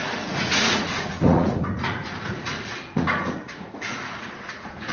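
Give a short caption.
Light-gauge steel studs clanking, knocking and scraping as a stud is handled and fitted into metal framing.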